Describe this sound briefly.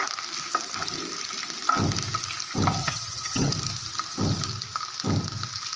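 Sliced garlic sizzling in hot oil in a nonstick kadai, fried until its raw smell goes.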